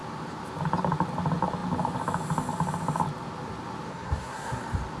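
Hookah water base gurgling as smoke is drawn through it: a rapid bubbling from about half a second in until about three seconds in, then a soft exhale of the smoke.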